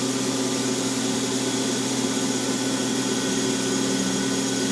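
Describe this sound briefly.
CNC milling machine spindle running at a steady speed while its small engraving cutter cuts lettering into the steel receiver of a Thompson submachine gun: a constant hum with a high whine over it.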